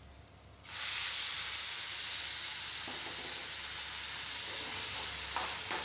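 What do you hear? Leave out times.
Rice sizzling faintly in ghee in a nonstick pan, with a few spoon scrapes.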